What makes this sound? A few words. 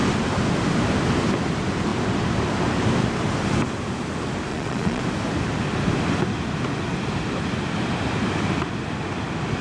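ocean surf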